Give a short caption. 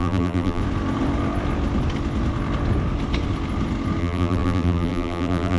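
A vehicle engine running steadily and roughly at an even speed, without revving.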